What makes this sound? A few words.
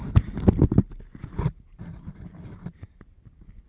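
camera handling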